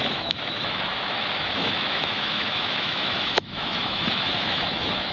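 Steady rushing noise, with a sharp click about three and a half seconds in.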